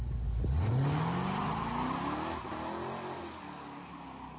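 A car accelerating hard away, its engine rising steadily in pitch over about two seconds, with a loud hiss of tyre noise, then easing off and fading.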